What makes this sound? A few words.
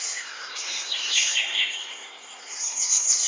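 bird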